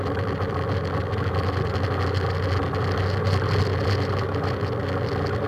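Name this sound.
motorcycle engine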